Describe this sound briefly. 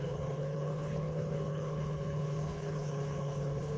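FPV quadcopter's brushless motors and propellers whining at a fairly steady pitch, several slightly different tones together.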